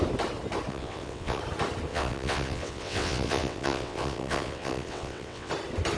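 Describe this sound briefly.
Water sloshing and splashing in a wash tank as a car radiator is plunged in and lifted out, water pouring from the radiator back into the tank, with repeated splashes.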